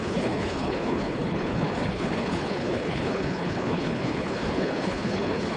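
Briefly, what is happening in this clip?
Empty grain hopper wagons rolling steadily along the track, a continuous dense rumble of wheels on rails.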